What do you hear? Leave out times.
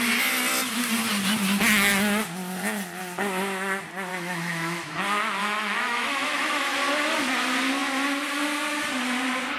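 Peugeot 306 Maxi rally car's high-revving four-cylinder engine at full throttle through a hillclimb bend.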